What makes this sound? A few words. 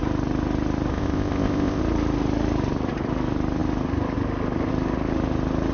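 mini bike engine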